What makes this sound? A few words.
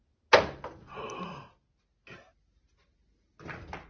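thunk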